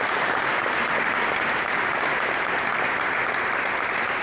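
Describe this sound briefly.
An audience applauding in a high-vaulted church.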